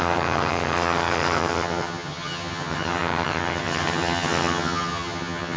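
Sea surf washing onto a sandy beach, swelling and falling back every couple of seconds, with a few faint short chirps around the middle.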